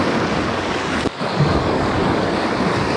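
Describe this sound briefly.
Surf breaking and washing around shoreline rocks.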